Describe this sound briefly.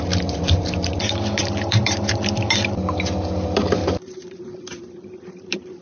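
Metal spoon clinking and scraping against a glass bowl while mixing chunks of raw chicken into a wet yogurt and tomato paste marinade, with many sharp clicks and wet squishing.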